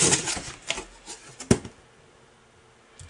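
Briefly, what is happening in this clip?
Cardboard box lid being worked loose and slid off.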